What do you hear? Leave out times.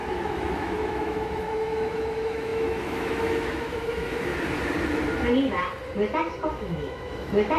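Electric commuter train in motion, heard from inside the carriage: the traction motors' whine rises steadily in pitch as the train gathers speed, over a low rolling rumble.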